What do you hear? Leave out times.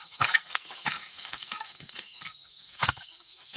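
A steady, high-pitched insect chorus.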